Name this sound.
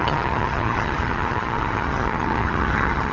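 wind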